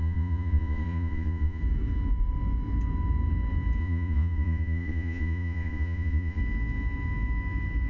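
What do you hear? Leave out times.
Airliner engine and airflow noise heard inside the passenger cabin during the climb after takeoff: a loud, steady low rumble with a steady high whine over it.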